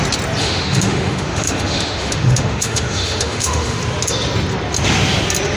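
Light, irregular metallic clicks and clinks of truck brake parts and tools being handled, several a second, over a low steady hum.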